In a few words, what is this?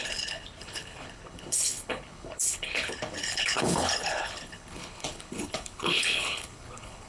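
tableware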